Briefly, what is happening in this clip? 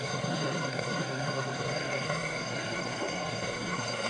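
Steady drone of a boat engine heard underwater, its low hum slowly growing stronger, under a constant faint high-pitched whine.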